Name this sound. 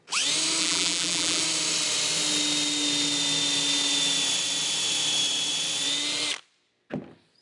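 cordless drill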